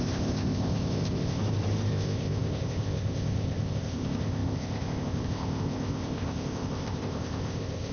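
Rice combine harvester running steadily while it cuts paddy: a constant low engine hum under a steady mechanical noise, heard from the operator's seat.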